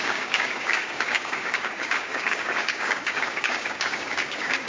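A congregation applauding: many people clapping their hands together, steady throughout.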